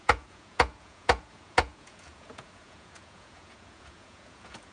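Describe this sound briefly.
Machete chopping a notch into a standing bamboo pole: a long series of sharp knocks, in runs of several strokes.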